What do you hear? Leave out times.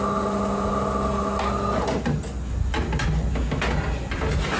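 Fan oven humming steadily.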